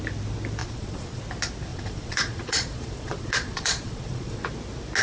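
A few faint, sharp clicks, mostly in pairs about a third of a second apart, over a low steady room hum.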